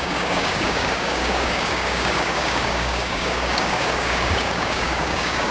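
A 45-foot sailing yacht under way: a steady rush of water and wind over a low, even drone.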